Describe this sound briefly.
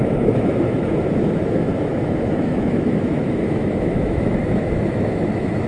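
Mountain stream rushing over small rock cascades and a low waterfall: a steady, low rush of running water.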